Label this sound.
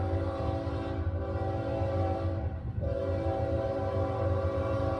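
train horn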